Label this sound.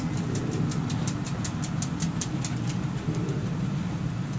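dog claws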